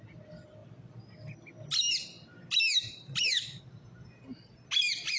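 Birds calling: five short, loud calls, each falling in pitch, three about one and a half seconds in and a quick pair near the end.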